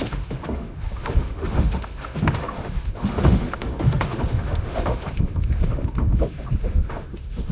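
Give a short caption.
Water slapping and knocking irregularly against a small boat's hull, with wind rumbling on the microphone.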